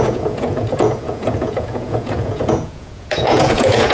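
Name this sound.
sewing machine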